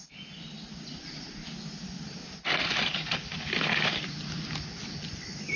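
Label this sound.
forest ambience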